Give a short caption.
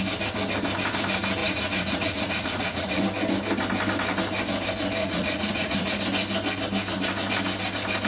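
A small hand tool rubbing back and forth along the wooden edge of a guitar neck as glue is worked into the edge binding: a continuous fine scraping over a steady low hum.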